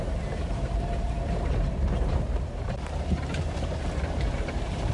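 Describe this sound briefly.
Jeep driving over a rough off-road dirt track: a steady low engine and road rumble.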